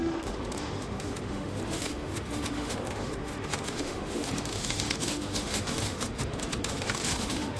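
Aluminium foil around a burrito crinkling and crackling as fingers peel it open, a dense run of crackles that stops just before the end.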